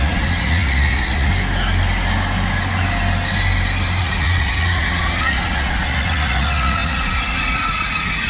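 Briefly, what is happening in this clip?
Grand Central Class 180 diesel multiple unit coming into the station.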